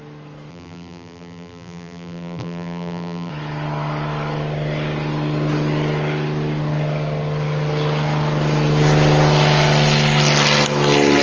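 Modified 1982 Cessna 210 (550 Centurion conversion) at full power, its single propeller and Continental 550 six-cylinder engine giving a steady drone. The drone grows from faint to loud as the plane lifts off and climbs toward the microphone, and its pitch falls a little near the end as it passes.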